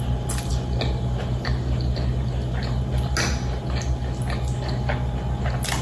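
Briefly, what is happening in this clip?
A person chewing mouthfuls of soft, creamy penne pasta up close: faint wet mouth clicks and squishes over a steady low hum.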